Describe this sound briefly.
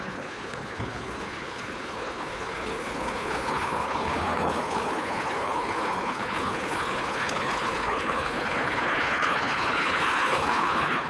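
Road traffic at a street crossing.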